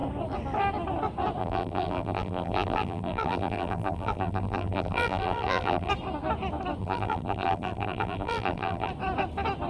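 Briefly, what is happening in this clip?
A flock of trumpeter swans calling: many overlapping, brassy honks, the calls the family groups exchange before taking off.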